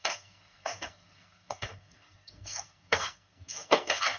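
Spoon scraping and knocking against a nonstick kadhai while carrot halwa is stirred: a run of short, sharp scrapes at uneven intervals, coming faster near the end.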